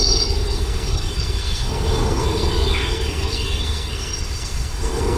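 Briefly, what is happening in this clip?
Birds chirping in short repeated phrases over a steady low outdoor rumble that swells and eases several times.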